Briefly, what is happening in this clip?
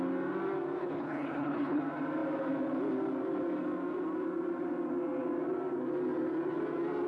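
Racing two-stroke motorcycle engines from a pack of 250 cc road-racing bikes at full throttle, a dense wavering engine noise.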